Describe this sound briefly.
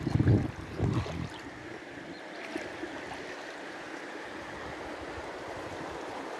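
Shallow river rapids rushing and splashing around an inner tube, the water noise slowly getting louder as the tube drifts into rougher whitewater.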